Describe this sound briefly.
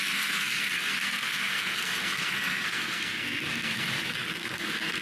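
TT-scale model train (an analog class 187 electric locomotive with freight wagons) running on the layout's track.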